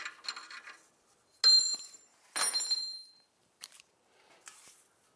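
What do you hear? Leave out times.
Ratchet clicking on a 22 mm oxygen sensor socket and metal clinking as an oxygen sensor is unscrewed from the exhaust, in short bursts with pauses.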